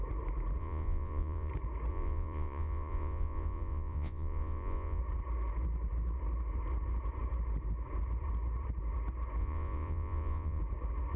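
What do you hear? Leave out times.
Loud, steady wind buffeting on a handlebar-mounted action camera's microphone as a road bicycle rides at speed, with a steady mid-pitched hum under it.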